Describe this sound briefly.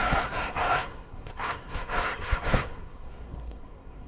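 A wet abrasive stick rubbed rapidly back and forth over the fired enamel glass of a silver pendant, hand-grinding it smooth.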